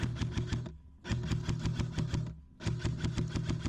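Airsoft rifle firing on full auto in three rapid bursts, each about a second long, with short pauses between them.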